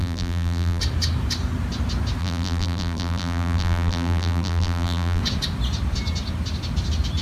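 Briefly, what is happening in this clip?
House wrens giving runs of rapid, dry chattering calls, like a fast ticking rattle, over a steady low background rumble.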